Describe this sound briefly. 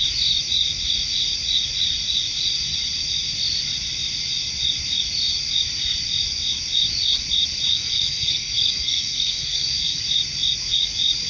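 Night insects singing in chorus: a steady high-pitched trill.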